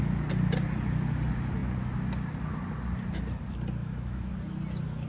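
A car's engine running on a nearby road: a low, steady hum that slowly fades, with a few faint clicks over it.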